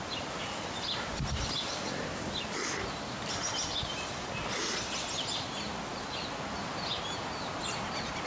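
Birds chirping in short, scattered calls over a steady outdoor hiss, with two brief rushes of noise about two and a half and four and a half seconds in.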